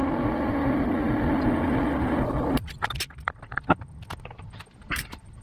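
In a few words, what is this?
gas torch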